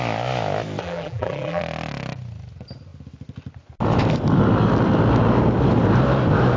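Dirt bike engine revving with a wavering pitch, then dropping away to a quiet, regular putter. About three and a half seconds in, an abrupt cut brings a louder, steady dirt bike engine with a rush of noise over it.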